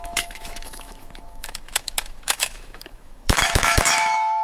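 Ruger PC Carbine 9mm carbine firing: spaced single shots, then a quick string of about five louder shots about three and a half seconds in. A lingering ring hangs on after the shots.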